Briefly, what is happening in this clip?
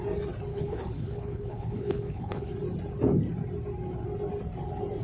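Airliner cabin noise while taxiing.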